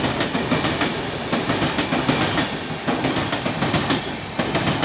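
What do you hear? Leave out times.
WAP-5 electric locomotive sounding its horn in several blasts.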